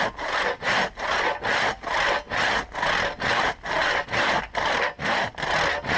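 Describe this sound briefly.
One-man crosscut saw with a 48-inch blade cutting through a log by hand.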